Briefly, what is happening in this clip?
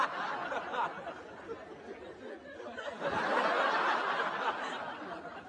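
Studio audience laughing in two waves.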